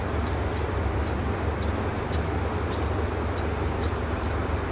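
Diesel-electric locomotive's engine running steadily with a deep low hum, the train standing or barely moving at the platform. Light, sharp high ticks come about twice a second over it.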